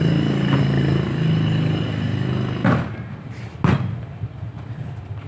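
A steady droning hum for about three seconds, then two sharp thuds of a football being kicked, about a second apart, the second louder.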